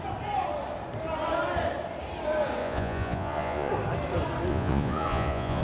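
Rubber dodgeballs thrown and bouncing off the hardwood floor of a gymnasium, with a couple of sharp knocks about halfway through, under continuous shouting and cheering from players and sideline teammates, echoing in the hall.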